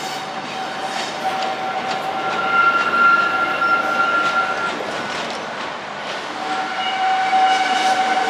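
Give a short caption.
A JR Freight Class EF210 electric locomotive running light on its own, its wheels clicking over rail joints.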